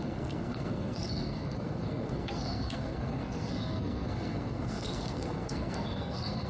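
Small birds chirping over and over in short, high calls, over a steady low outdoor background noise, with a few sharp light clicks.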